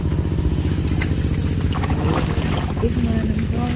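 Small engine-driven water pump running steadily with a low, fast, even beat, pumping floodwater out of a rain-soaked field.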